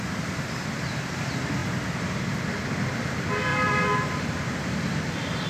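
A vehicle horn toots once, a short flat tone under a second long about three and a half seconds in, over a steady low background rumble.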